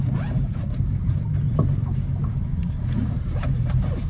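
Fishing boat's engine running with a steady low hum, with scattered light clicks and knocks on board.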